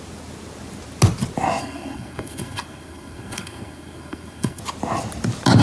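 Small scissors snipping twine ends, quiet and sparse. One sharp click about a second in and a few faint ones after it, then a louder cluster of clicks and knocks near the end.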